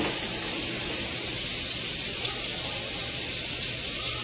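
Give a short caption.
Kitchen faucet running steadily into a stainless steel sink as hands work under the stream. Three short, sharper sounds break through.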